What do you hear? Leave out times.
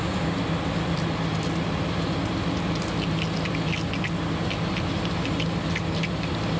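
Combine engine running steadily, with a few light metallic clicks from a ratchet wrench opening the bleed screw on a draper header's reel-lift hydraulic cylinder to bleed air out of it.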